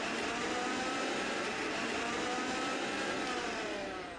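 Electric mixer grinder (mixie) running at speed, grinding curry leaves, cashews, green chillies and coconut with a little water into a coarse paste. The motor's whine sinks slightly in pitch and fades as it winds down near the end.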